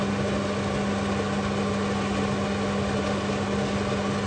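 Induction cooktop humming steadily under a cast-iron skillet: a constant low tone with the whir of its cooling fan.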